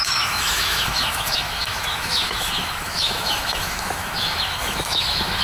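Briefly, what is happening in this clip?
A hex-key screwdriver working bolts in a metal track bracket: a few sharp metal clicks and clinks as the driver seats and turns the hardware, over steady background noise.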